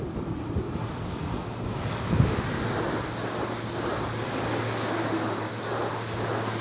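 Two coupled AGC regional multiple units passing close by: a rush of wheels on the rails with a steady low hum, which fades near the end.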